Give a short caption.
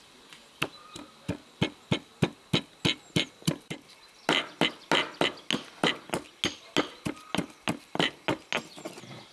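Pestle pounding garlic in a marble mortar.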